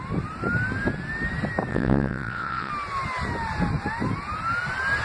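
Emergency vehicle siren wailing, slowly rising, falling and rising again in pitch, over the rumble of wind on the microphone.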